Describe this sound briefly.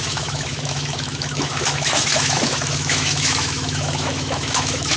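Water splashing and trickling as a stream pours from a pipe into a shallow fish pond, with irregular splashes from a hand and a plastic dustpan scooping through the water.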